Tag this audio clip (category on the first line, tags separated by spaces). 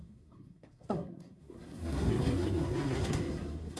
Sound effects > Other mechanisms, engines, machines
3D ambisonics binaural elevator spatial